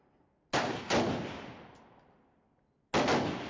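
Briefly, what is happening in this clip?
Rifle shots from a firing line.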